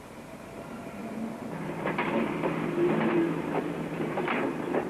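Industrial machinery humming with repeated metallic clanks. It fades in and grows louder from about one and a half seconds in.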